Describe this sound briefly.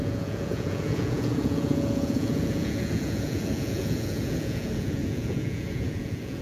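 Intercity passenger train behind an EP07 electric locomotive pulling into a station, its carriages rolling past with a continuous rumble and wheels clicking rapidly over rail joints and points.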